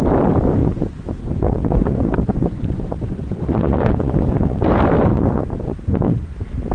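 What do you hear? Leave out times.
Wind buffeting the action camera's microphone in uneven gusts.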